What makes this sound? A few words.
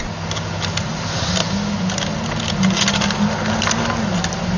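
handling noise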